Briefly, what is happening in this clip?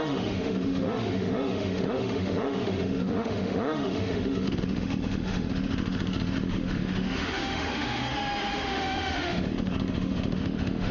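1999 Honda Hornet 600's inline-four engine running through a Two Brothers Racing aftermarket exhaust.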